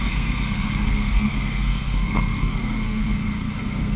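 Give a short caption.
Car engine and exhaust heard from a camera on the car's flank while driving.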